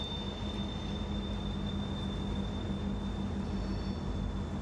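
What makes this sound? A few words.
diesel locomotive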